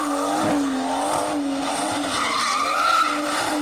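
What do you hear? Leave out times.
Cars doing donuts.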